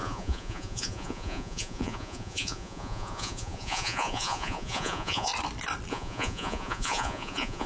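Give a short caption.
Close-miked chewing of a mouthful of spicy-sauced grilled sea eel, with many small clicks from the mouth.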